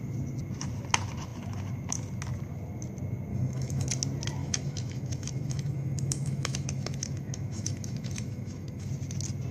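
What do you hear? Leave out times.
Plastic drinking straws being handled and fitted together, with irregular light clicks and scratchy rustles as the pieces rub and tap against each other.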